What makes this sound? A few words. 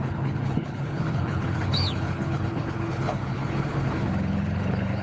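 outboard motor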